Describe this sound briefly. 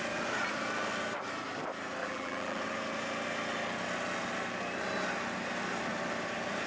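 CFMoto X8 820LE ATV's V-twin engine running under way, its pitch rising and falling with the throttle.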